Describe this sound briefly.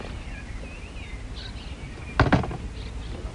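Birds chirping and warbling over a low rumble of wind and open water.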